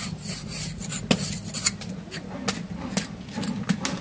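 A knife blade scraping the burnt hair and skin off a singed goat head, in irregular short rasping strokes with sharp clicks.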